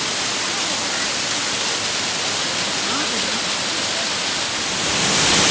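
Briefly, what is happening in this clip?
Yōrō Falls and the cascading stream below it.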